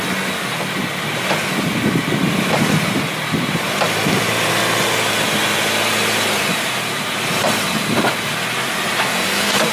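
A car's engine running low and steady as the car rolls slowly onto a plastic chair. Several sharp cracks and crunches come as the plastic breaks under the tyre.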